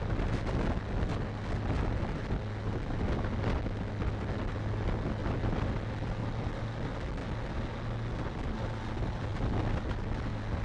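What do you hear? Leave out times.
BMW K1200R Sport's inline-four engine running steadily at about 3,000 rpm on the move, with heavy wind noise buffeting the bike-mounted microphone.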